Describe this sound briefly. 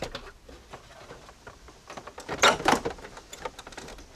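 Dashboard of a 1999 Jeep Cherokee XJ knocking, scraping and clunking as it is worked up and out off its mounting studs.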